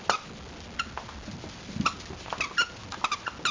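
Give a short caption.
Miniature dachshund puppies tussling over a sock toy, with many short, high squeaks coming in irregular clusters and scuffling of paws on a wooden floor.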